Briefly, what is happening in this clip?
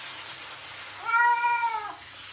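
A cat meowing.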